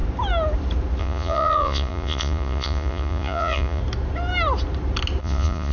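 A calico kitten meowing four times: short, high calls that fall in pitch. Between the calls come a few small crunching clicks as it eats dry kibble.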